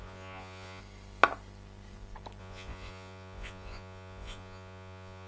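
Tasting glass set down on a wooden board with one sharp knock about one and a half seconds in. Soft mouth and lip sounds and small clicks follow as a sip of whisky is held and worked around the mouth, over a steady electrical hum.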